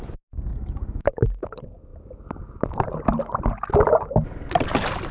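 Muffled underwater gurgling and scattered knocks heard through a submerged action camera as a sculpin is released, then a short burst of splashing near the end.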